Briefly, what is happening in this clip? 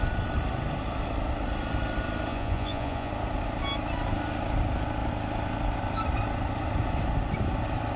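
Chetra T-20 crawler bulldozer's diesel engine running steadily under load as it pushes soil, with a few short high squeaks from the machine.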